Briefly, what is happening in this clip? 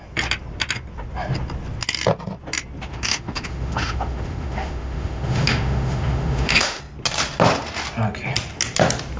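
Irregular sharp metallic clicks and clinks of steel spokes, a bicycle hub and locking pliers being handled as the spokes are worked out of the hub flange.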